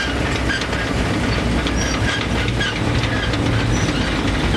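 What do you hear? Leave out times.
Tracked tank on the move: engine running steadily under a continuous clatter of its metal tracks.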